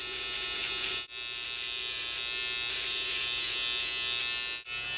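Electric hair clippers buzzing steadily as they shave the hair short beside the ear, the buzz cutting out briefly twice.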